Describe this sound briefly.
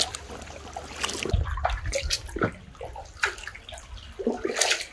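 Inflatable kayak being paddled: water splashing and trickling off the paddle blades in irregular strokes.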